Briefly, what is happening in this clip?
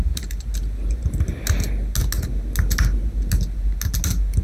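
Typing on a computer keyboard: irregular key clicks in short runs, over a steady low hum.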